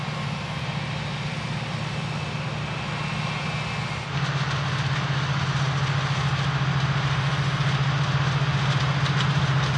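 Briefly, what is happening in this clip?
Oxbo 9630 sweet corn harvester picking corn: a steady low engine hum under a broad mechanical rush from the machine working through the crop.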